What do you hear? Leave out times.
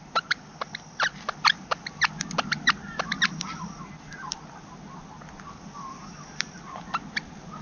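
Crimson rosellas feeding at a plastic tub of seed: a run of sharp, separate clicks from beaks working the seed and tapping the tub.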